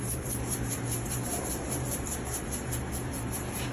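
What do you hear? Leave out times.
Plastic spice shaker shaken over raw meat.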